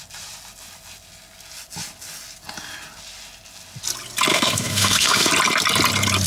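Kitchen faucet running into a sink, with water splashing as it is scooped up by the hands for a face wash. It starts suddenly about halfway through and briefly dips near the end before running again.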